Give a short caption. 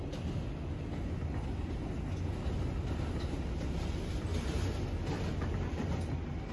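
R188 subway train running between stations, heard from inside the car.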